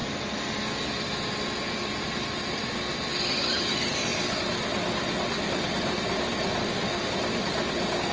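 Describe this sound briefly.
Bertoli HA33037 high-pressure homogenizer running: a steady mechanical hum from its motor-driven three-piston pump.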